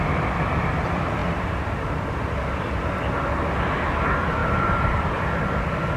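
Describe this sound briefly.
Airbus A320-200 jet engines running at taxi idle as the airliner taxis in: a steady rumble and hiss.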